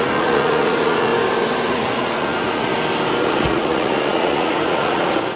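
Multilaser HO041 robot vacuum running in mopping mode with a damp microfibre pad attached: a steady, even noise with a faint hum, which cuts off suddenly near the end.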